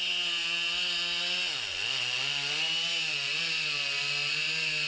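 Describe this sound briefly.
Stihl two-stroke chainsaw at full throttle cutting through a felled log. The engine pitch dips again and again as the chain bites into the wood and picks back up each time.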